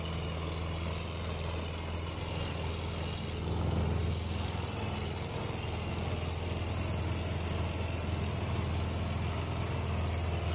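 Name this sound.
tractor engine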